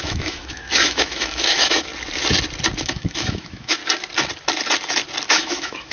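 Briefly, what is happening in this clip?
Butter paper crinkling under a hand while a kitchen knife's point pokes holes through it: a run of sharp, irregular crackles and taps.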